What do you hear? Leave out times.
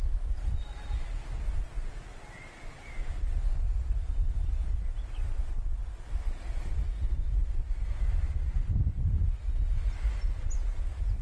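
Birds chirping.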